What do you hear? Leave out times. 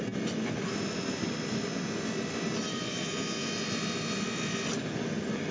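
A lit forge's burner running with a steady rushing noise.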